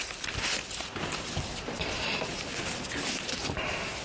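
A hushed congregation: scattered soft knocks, taps and rustles of people moving about during a pause for prayer.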